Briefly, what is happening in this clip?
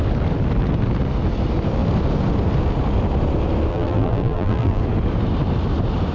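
Twin-engine ProKart racing kart at speed, heard from an onboard action camera: a loud, steady engine note that rises and falls with the throttle, mixed with wind buffeting the microphone.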